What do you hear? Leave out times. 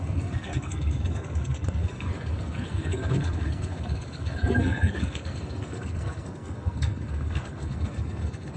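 Steady engine and road noise of a moving road vehicle heard from on board, dominated by a heavy low rumble.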